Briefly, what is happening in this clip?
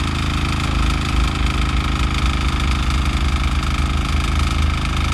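Mini tiller's small single-cylinder engine running under load as its rotary tines dig into the soil.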